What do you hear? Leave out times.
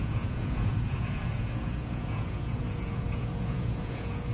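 Steady, unbroken high-pitched chorus of night insects, with a faint low hum beneath it.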